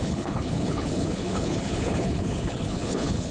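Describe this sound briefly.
Carriage of a heritage steam train running along the line: a steady rumble of wheels on rails with a clickety-clack over the rail joints, heard at an open carriage window.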